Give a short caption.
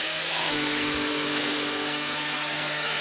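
Small electric rotary tool with a sanding disc running against the plastic edge of a headlight housing.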